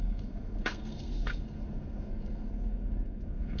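Steady low rumble of a pickup truck running, heard from inside the cab, with two light clicks about a second in.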